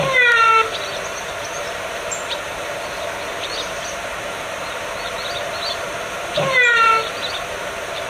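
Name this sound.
cat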